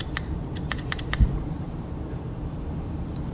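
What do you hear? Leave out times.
Small metal parts of a sewing machine foot pedal clicking and tapping as they are handled and fitted.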